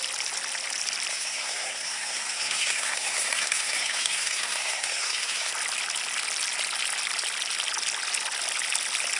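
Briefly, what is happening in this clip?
Garden hose spraying a steady stream of water into a hole dug in loose soil, the water splashing and pooling in the hole as the soil soaks it up.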